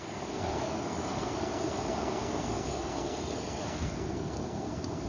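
Steady rush of a fast-flowing, foaming river.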